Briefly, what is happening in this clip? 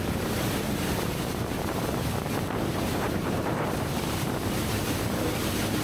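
Jet ski running at speed on the sea: engine and rushing water spray under heavy wind buffeting on the microphone.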